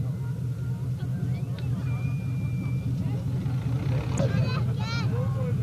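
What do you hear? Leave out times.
An off-road vehicle's engine running steadily at low revs, with spectators' voices over it.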